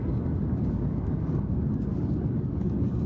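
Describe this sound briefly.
Steady low rumble inside the passenger cabin of an N700-series Shinkansen running at high speed, with a faint steady high whine above it.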